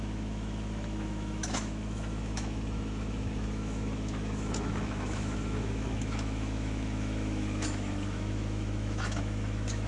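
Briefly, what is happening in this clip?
1998 Komatsu PC15 mini excavator's diesel engine running steadily as the machine swings its boom and tracks onto steel ramps, with a few sharp metallic clanks.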